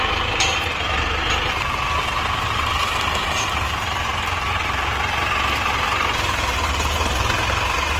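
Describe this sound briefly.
Mahindra Arjun tractor's diesel engine running steadily close by.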